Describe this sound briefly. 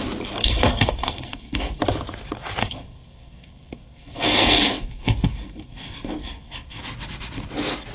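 Cardboard box and packaging being handled during an unboxing: the box opened, paper and plastic wrapping pulled off and rustled, with short light clicks and knocks as small items are set down on a desk. The handling comes and goes, with quieter gaps in between.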